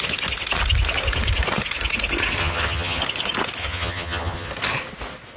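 Hand-drill fire-making: a wooden spindle spun back and forth between the palms against a wooden hearth board, giving a fast, continuous scratchy friction rasp that dies away near the end.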